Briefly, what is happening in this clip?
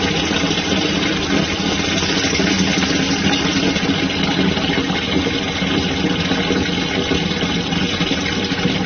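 Water running steadily into a plastic water tank over a steady mechanical hum, as the tank is filled to test a bitumen patch over its leaks.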